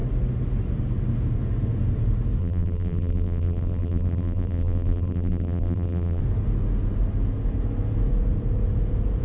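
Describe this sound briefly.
Car driving at a steady speed: a loud, steady low rumble of engine and road noise.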